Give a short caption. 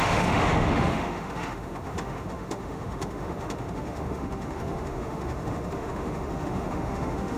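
Riding noise from a carbon Quest velomobile.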